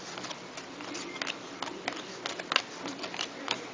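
A stack of football trading cards being flipped through by hand: irregular light clicks and slides of card stock against card stock.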